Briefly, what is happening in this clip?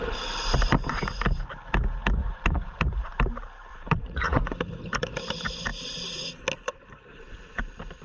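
Scuba diver breathing through a regulator underwater: exhaled bubbles rumble and gurgle past the mask.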